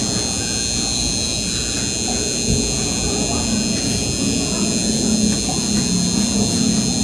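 Power Grid AVR-500W automatic voltage regulator switched on and humming steadily with an electrical buzz, a noise the repairer puts down to its relay.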